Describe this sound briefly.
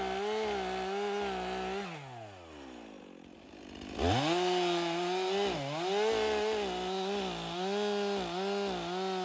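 Stihl MS 362 two-stroke chainsaw cutting through a log at full throttle, its engine pitch wavering and bogging under the load of the cut.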